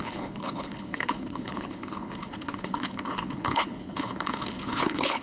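A small cardboard toy box being opened by hand and its clear plastic packaging slid out: a run of small clicks and crinkles, with a louder cluster of rustling about five seconds in.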